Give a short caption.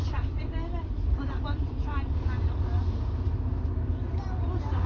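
Leyland Leopard PSU3/3R coach's diesel engine running, a steady low rumble heard from inside the saloon.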